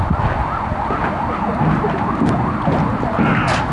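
A faint siren wailing quickly up and down, about three rises and falls a second, with a few soft low thumps near the start.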